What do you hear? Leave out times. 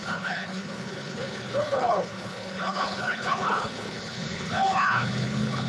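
Off-road vehicle winch pulling under load.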